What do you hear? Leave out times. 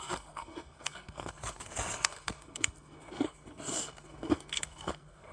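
Close biting and chewing of a block of packed shaved ice: a dense, continuous run of crisp crunches and crackles.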